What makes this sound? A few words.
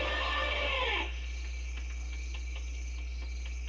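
elephant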